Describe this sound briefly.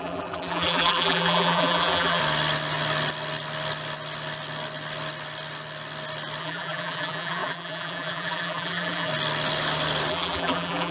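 Vertical milling machine's end mill cutting metal.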